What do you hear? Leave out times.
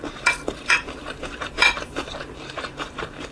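Eating utensils clicking and scraping against a dish.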